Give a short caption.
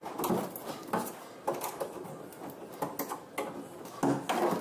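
Screwdriver prying at the metal clasps and steel edge clips of a plywood shipping crate.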